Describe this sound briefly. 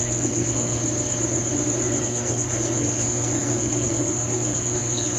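Crickets trilling, a high continuous note that holds steady, over a steady low hum.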